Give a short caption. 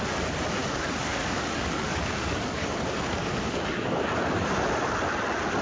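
Seeding air from the fan of a Bourgault air drill rushing out of an opened distribution tower.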